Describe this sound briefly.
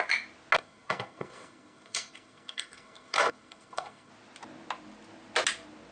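Close handling of a Canon DSLR camera on a table: a string of sharp clicks and knocks from its body, buttons, lens and caps.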